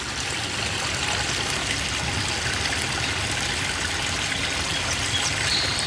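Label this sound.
creek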